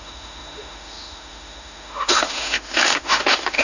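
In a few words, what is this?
tandoor rods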